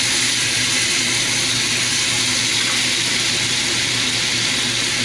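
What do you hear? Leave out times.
Beef steaks sizzling in butter in a frying pan.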